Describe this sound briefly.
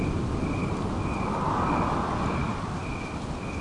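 Thunder rumbling long and low over steady rain.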